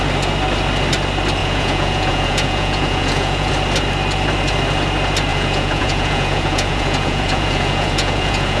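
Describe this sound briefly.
Tractor engine running steadily while driving a small square baler through its PTO shaft, with the baler's mechanism knocking in a regular rhythm as it picks up and packs hay.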